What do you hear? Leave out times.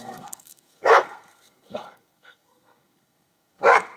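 Two Labradors play-fighting: a stream of short growls and grunts broken by a few sharp barks.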